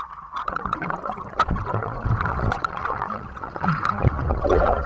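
Water sloshing and gurgling with bubbling, as a person crawls through a flooded tunnel and goes under the water, with many sharp splashy clicks.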